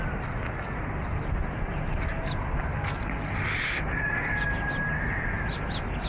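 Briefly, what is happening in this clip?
Birds calling outdoors: many short, high chirps.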